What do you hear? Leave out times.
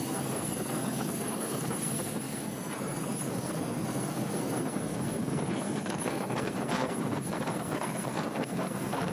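Rigid inflatable speedboat under way at speed: a steady engine drone mixed with the rush of wind and water.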